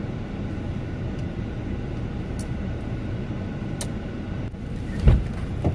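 Steady low rumble of a car's engine idling, heard from inside the cabin, with a couple of faint clicks and a dull thump about five seconds in.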